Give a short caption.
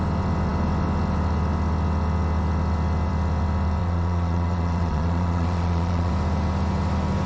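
Grob G109B motor glider's FADEC-controlled 100 hp Rotax 912 engine and constant-speed MT propeller, heard from inside the cockpit at takeoff.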